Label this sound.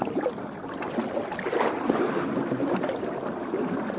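water waves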